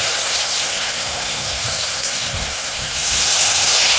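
Vedailota (skunk vine) leaf pakoras sizzling as they deep-fry in hot mustard oil in a kadai. The steady hiss grows a little louder a bit past three seconds in.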